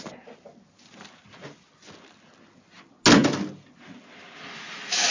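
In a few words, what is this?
door slam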